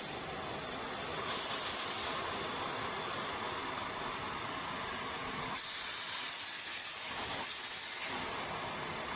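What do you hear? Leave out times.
Oxy-fuel cutting torch on a portable CNC flame-cutting machine hissing steadily as its flame is lit and adjusted from a smoky yellow flame to a sharp blue one.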